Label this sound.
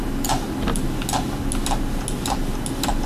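computer keyboard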